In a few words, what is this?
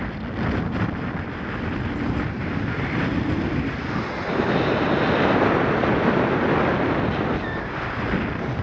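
wind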